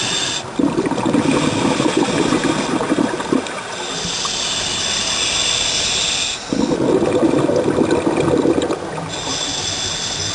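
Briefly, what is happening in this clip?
Scuba diver breathing through a regulator underwater: short hissing inhales through the demand valve alternate with longer bubbling exhales, about five breaths in all.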